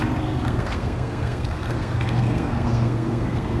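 A steady low hum with a few faint clicks as a cable bike lock is worked loose at an e-bike's rear wheel.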